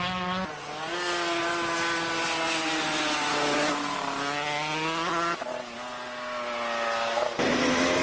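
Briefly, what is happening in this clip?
Honda RS250 two-stroke racing motorcycles running at high revs on the track. Their engine notes climb in pitch and drop sharply several times.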